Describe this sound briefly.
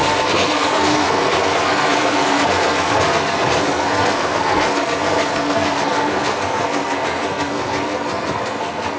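Hotpoint Ultima WT960 washing machine spinning a load of towels with its door open, the drum and motor running loud and steady.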